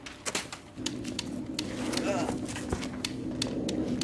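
Toy guns firing in a mock gunfight: about a dozen sharp, irregular clicks. A steady low hum starts about a second in.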